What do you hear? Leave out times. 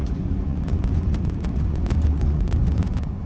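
Ford Transit campervan driving on a snowy road, heard from inside the cab: a steady low rumble of engine and tyres.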